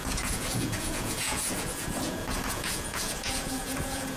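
Chalk writing on a blackboard: short scratching strokes and light taps of the chalk against the board.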